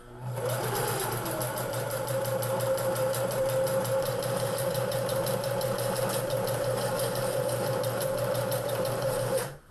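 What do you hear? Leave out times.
Electric sewing machine stitching a long straight seam through cotton fabric.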